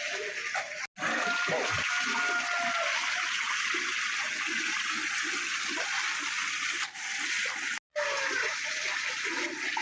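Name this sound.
rooster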